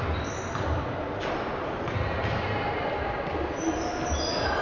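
Basketball bouncing on a hardwood gym floor with repeated low thuds, and short high sneaker squeaks as players cut, all echoing in a large hall.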